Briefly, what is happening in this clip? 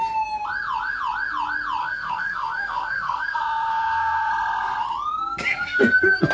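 Police-style siren.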